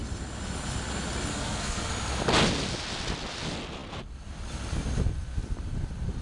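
Wind buffeting the microphone of a camera held outside a moving car, over low road rumble, with a louder gust about two seconds in.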